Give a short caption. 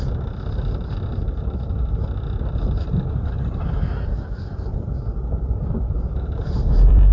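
Car interior noise while driving slowly on a dirt road: a steady low rumble of engine and tyres.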